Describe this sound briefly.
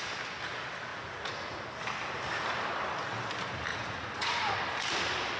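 Ice hockey play in a rink.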